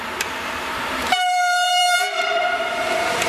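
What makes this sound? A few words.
freight train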